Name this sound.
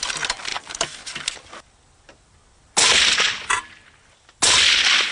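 rifle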